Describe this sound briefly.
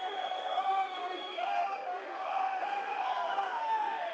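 Football stadium crowd shouting and cheering after a goal, many voices at once with high shouts rising above them.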